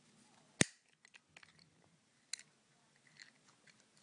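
Small hinged plastic sewing-kit case snapping shut with one sharp click about a second in, followed by a second, fainter click and light ticks of handling.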